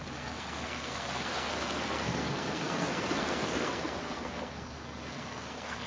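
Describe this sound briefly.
Boat under way on a lake: water rushing and splashing along the hull over a steady low engine hum.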